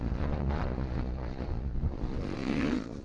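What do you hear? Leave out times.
Wind buffeting a GoPro action camera's microphone during a fast snowboard descent.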